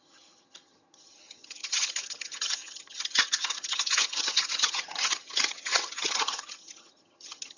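Foil wrapper of a Select football trading-card pack crinkling and crackling as it is torn open by hand, for about five seconds, with a brief last crinkle near the end.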